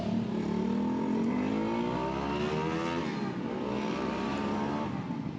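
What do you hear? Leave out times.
A motor vehicle's engine accelerating along the street.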